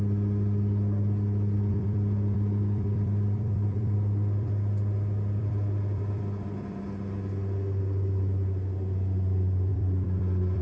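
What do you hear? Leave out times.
Turboprop airliner's engines and propellers droning steadily in flight, heard inside the cabin: a loud low hum with a strong pitched note.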